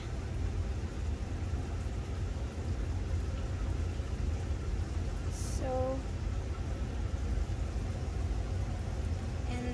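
A cooler running close by: a steady low rumble, with a short voice sound about five and a half seconds in.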